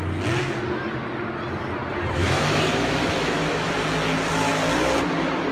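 Monster trucks' supercharged V8 engines running and revving, louder from about two seconds in.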